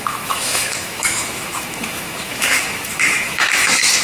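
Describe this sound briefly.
Eating sounds of people chewing chicken and noodles: wet mouth smacks and short clicks scattered through.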